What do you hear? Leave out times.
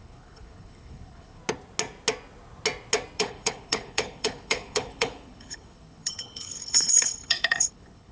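Hammer blows on a steel bolt at a Suzuki AX100 motorcycle's swingarm, driving it through the bracket.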